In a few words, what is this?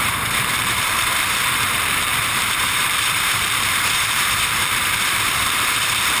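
wind noise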